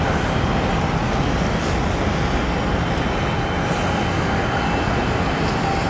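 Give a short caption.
Steady low rumble and hiss of harbour ambience.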